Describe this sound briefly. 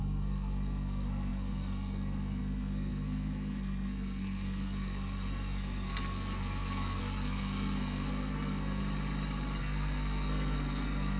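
Kubota B2601 compact tractor's three-cylinder diesel engine running steadily while the tractor works its loader, the engine note shifting in pitch a couple of times.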